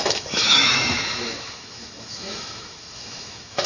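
A person breathing out near the microphone, a short breathy hiss, with a light click at the start and another near the end.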